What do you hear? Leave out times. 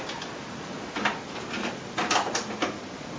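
Pioneer CT-M6R six-cassette changer's transport mechanism clicking and clunking as it switches modes, with faint tape hiss between.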